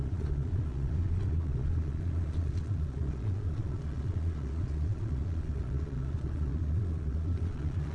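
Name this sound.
outdoor ambience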